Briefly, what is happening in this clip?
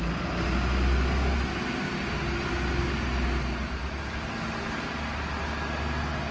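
Heavy diesel truck engine running at low speed, a steady low rumble that swells and eases as the truck moves.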